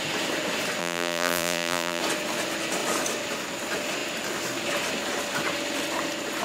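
Two-week-old Labrador puppies suckling at their mother, an irregular run of small wet clicks and smacks.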